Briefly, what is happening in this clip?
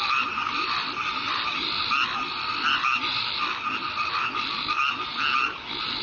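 A chorus of frogs and toads calling after rain.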